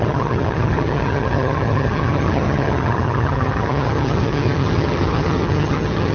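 Tractor-driven Heizohack HM 8-400 drum wood chipper running steadily while chipping leafy branches, over a low, even engine drone.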